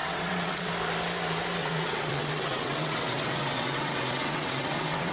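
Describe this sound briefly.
Pro Field pulling tractor's engine running hard under load while pulling the sled, with a steady loud drone and a strong hiss.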